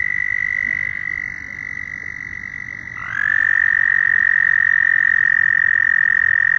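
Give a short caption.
Several toads trilling.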